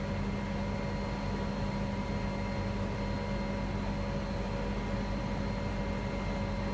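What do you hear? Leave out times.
Helicopter engine and rotor running steadily, heard from on board: a constant drone with a steady high whine over it.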